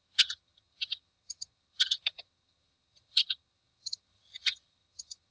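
Computer keyboard keys and mouse clicks: a sparse, irregular series of short clicks, some in quick pairs, while spreadsheet formulas are typed in.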